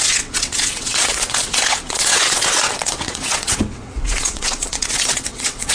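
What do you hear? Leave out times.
Foil trading-card packs being torn open and crinkled by hand in bursts, with soft taps now and then.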